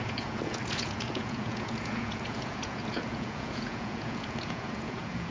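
Soft, wet chewing and mouth sounds with scattered small clicks, then a metal spoon scooping thick, sticky macaroni and cheese out of a cast-iron skillet.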